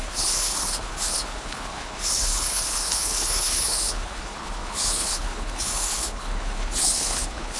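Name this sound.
spray can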